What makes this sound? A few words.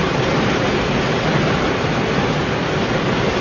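rain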